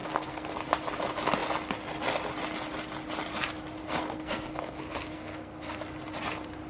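Plastic bag of grated cheese crinkling in irregular rustles and light crackles as the cheese is shaken out of it onto a pasta bake, over a steady low hum.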